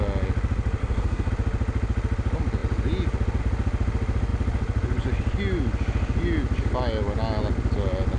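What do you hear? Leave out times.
A steady, low engine drone with fine, rapid pulsing, with people talking in the background at times.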